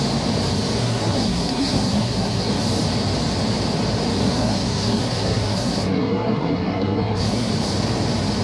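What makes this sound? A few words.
spray gun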